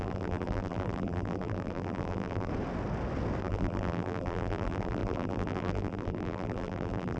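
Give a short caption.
Steady wind buffeting on the microphone and the rumble of the wheels on asphalt from an engineless soapbox cart coasting fast downhill.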